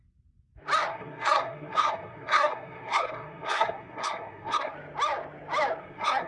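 Cat meowing in short, evenly spaced calls, about two a second, each rising then falling in pitch, starting about half a second in.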